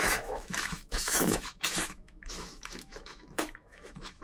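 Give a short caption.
Close-miked bites and chewing of a large handmade burger with lettuce, patty and fried egg.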